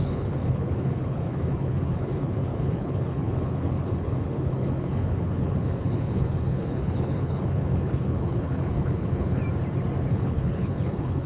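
Steady low drone inside the cabin of a 1995 Chrysler LHS at highway cruising speed: tyre and road noise with wind and the hum of its 3.5-litre V6.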